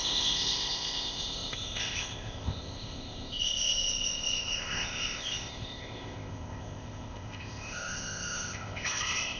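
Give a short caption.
Birds calling and whistling in separate bursts.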